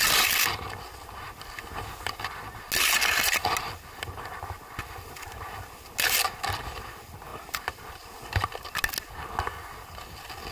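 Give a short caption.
Paraglider wing fabric crackling and rubbing against the camera in four short loud bursts, over a steady rush of wind noise.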